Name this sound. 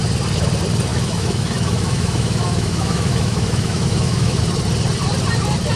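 engine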